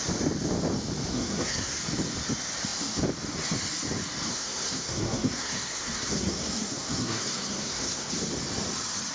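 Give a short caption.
Narrow-gauge steam tank locomotive starting away from a standstill, steam hissing loudly from around its cylinders over slow exhaust beats.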